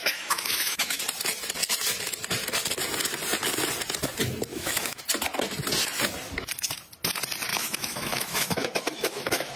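Plastic-wrapped tissue packs crinkling and rustling as they are handled, with many sharp crackles and clicks, and a short break about seven seconds in.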